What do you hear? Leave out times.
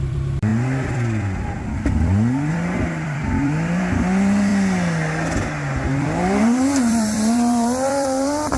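Off-road 4x4 vehicle's engine revving up and down in a few bursts.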